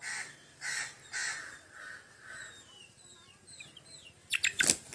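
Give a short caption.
Chickens clucking.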